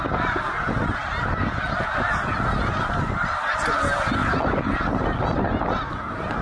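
Large flock of snow geese calling together: a dense, continuous chorus of overlapping honks with no single call standing out.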